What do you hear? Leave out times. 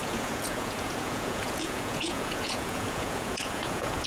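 Close-up eating sounds: crisp fried food being bitten and chewed, with sharp irregular crunches.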